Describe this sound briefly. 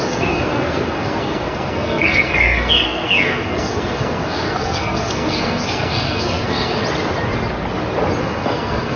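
Steady rush of falling water with small birds chirping over it in three bursts.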